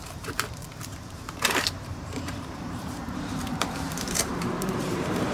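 A few small clicks and rustles of hands handling the battery strap and batteries in a mobility scooter, over a low rumble that grows steadily louder through the second half.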